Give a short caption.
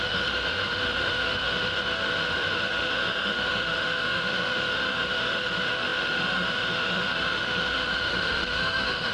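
Vertical milling machine running an end mill through a slow, steady feed cut across four nuts clamped together in the vise. It makes an even machine hum with a steady high whine, unchanged throughout.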